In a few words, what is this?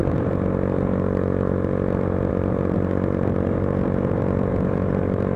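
motorcycle engine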